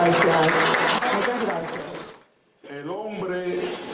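Voices over a microphone: a woman's singing, with a thin rising whistle, stops abruptly about two and a half seconds in, and after a short silence a man's voice begins.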